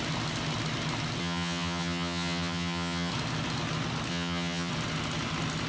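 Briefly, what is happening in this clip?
Home-built magnet 'ornithopter' engine rig running, its electric motor, flywheels and swinging magnet arms giving a steady mechanical hum with fast clicking.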